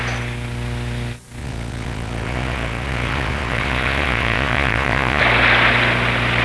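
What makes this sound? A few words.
sea waves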